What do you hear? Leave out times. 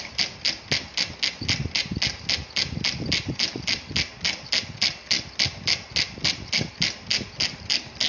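Homemade syringe solenoid engine running.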